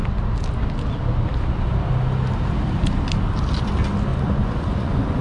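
Steady low rumble of distant road traffic. A few light taps about two and a half to three and a half seconds in come as the metal dish is set down on the asphalt path.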